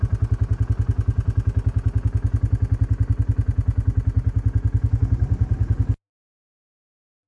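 A loud, low mechanical throb pulsing evenly about twelve times a second, like a running engine; it cuts off abruptly into silence about six seconds in.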